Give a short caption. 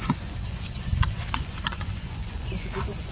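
Steady high-pitched drone of insects chirring in the forest, two even tones that hold throughout.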